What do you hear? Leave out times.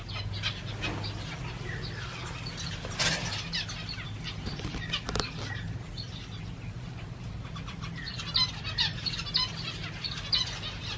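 Small aviary finches chirping and calling.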